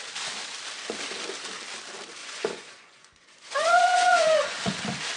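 Tissue paper rustling and crinkling as it is pulled off a wrapped item. About four seconds in, a woman gives a short, high "ooh" of surprise.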